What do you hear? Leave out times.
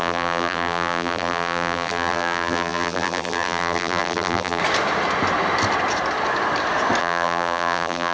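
Amsterdam GVB articulated tram passing close by, its wheels clicking irregularly over rail joints and points along with steady running noise.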